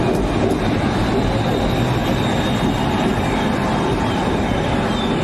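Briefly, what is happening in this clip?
Elevated metro train running past close by on its viaduct: a steady rumble of wheels on rail.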